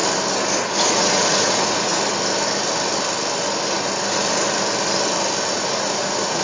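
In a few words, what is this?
mechanical whir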